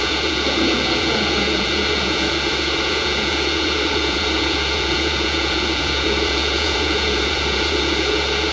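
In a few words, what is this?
background noise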